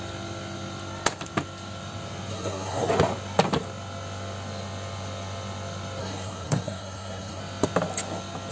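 Steady low electrical hum, with a handful of sharp clicks and knocks scattered through it and a brief rustling scrape about three seconds in.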